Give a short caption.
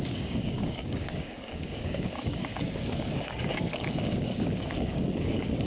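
Mountain bike ridden along a dirt trail: wind rushing over the microphone, with tyre noise and many short rattles and knocks from the bike over bumps.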